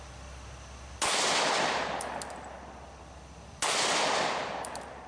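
Two shots from a Glock 43 9mm subcompact pistol, about two and a half seconds apart, each ringing out and fading over about a second and a half. A light metallic clink follows about a second after each shot.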